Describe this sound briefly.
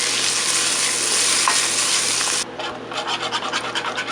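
Sausage crumbles sizzling in a frying pan with the odd scrape of a wooden spoon.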